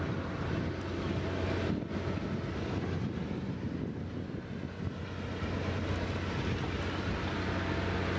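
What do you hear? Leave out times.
Diesel locomotive hauling a passenger train past.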